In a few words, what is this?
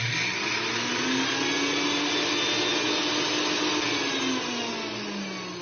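mixer grinder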